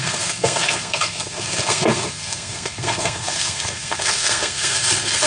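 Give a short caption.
Plastic protective bag around a large flat-screen TV rustling and crinkling as it is handled and pulled off.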